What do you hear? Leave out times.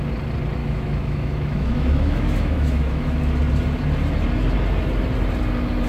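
Scania OmniCity single-deck bus (Scania CN230UB chassis) heard from inside the passenger saloon: the diesel engine pulls away and eases off several times in town traffic, its note rising and falling.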